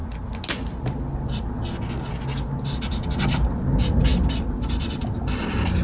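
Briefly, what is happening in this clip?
The nib of an Ohuhu alcohol marker scratches and rubs across paper in stretches of colouring strokes. Now and then there is a sharp click as the markers are handled.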